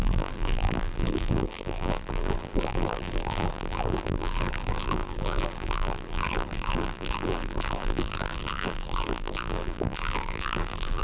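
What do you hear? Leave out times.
Dry freezer frost being crunched: bitten, chewed and squeezed, giving a dense, unbroken run of squeaky crackles.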